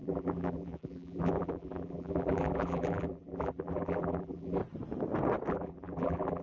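Wind buffeting the phone's microphone, rising and falling in irregular gusts.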